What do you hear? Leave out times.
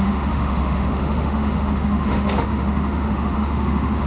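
Diesel engine of a Doosan wheeled excavator running steadily.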